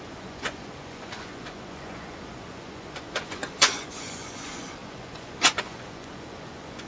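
Sparse small clicks and taps of watchmaking tools and the plastic movement holder being handled on the bench. The two sharpest clicks come about three and a half and five and a half seconds in, the first followed by a brief scraping hiss.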